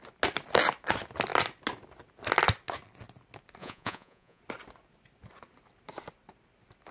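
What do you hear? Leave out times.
Scissors snipping through stiff clear plastic blister packaging, with the plastic crackling and crinkling as it is handled.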